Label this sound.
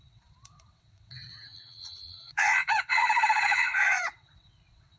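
rooster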